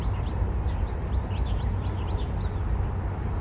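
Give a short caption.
Small birds chirping in runs of quick, high, falling notes over a steady low rumble.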